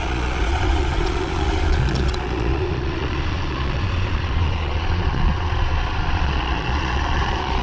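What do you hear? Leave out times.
Escorts backhoe loader's diesel engine revving as its front bucket pushes soil.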